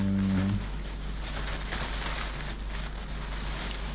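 A man's voice holding a short "mmm" hum of hesitation for under a second at the start. After it comes only a steady background hiss with a low, even hum.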